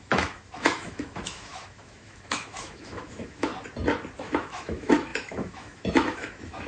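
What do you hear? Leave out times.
Close-miked eating noises: chewing and lip-smacking of a person eating rice and meat by hand, an irregular run of short wet smacks and clicks.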